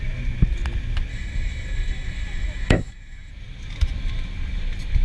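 Steady low rumble of a moving vehicle heard from inside. About halfway through there is one sharp click, after which the sound briefly drops away for about a second.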